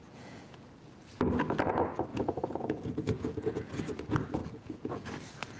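Schwintek slide-room motor being pried apart by hand, its stubborn housing not wanting to come off. About one and a half seconds in, a busy run of clicks, knocks and scraping starts as its metal housing and end parts rattle and bump against each other and the plywood board.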